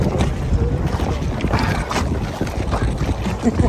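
Wind buffeting the microphone in a steady rumble over shallow sea water, with scattered small splashes and lapping of water around people wading.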